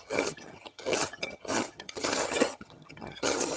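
Close-up eating and slurping from a bowl held at the mouth, in about five short bursts, with a light clink of bowl or utensils.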